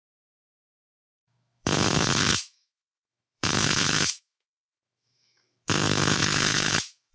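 High-voltage arc from an overvolted car ignition coil, driven from 50 Hz mains through a phase angle controller, jumping about 3 cm of air. It buzzes loudly in four abrupt bursts, each under about a second, as the supply is switched on and off.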